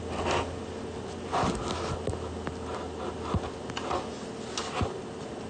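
A few faint, short knocks and scrapes, typical of a phone camera being handled and set down on a rug, over a low steady hum; the vacuum is not running.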